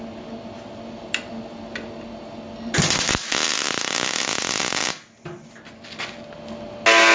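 Electric arc welding: a loud, crackling arc lasting about two seconds, starting about two and a half seconds in. Near the end a belt grinder takes over, running steadily with a few held tones as a small metal piece is ground on its belt.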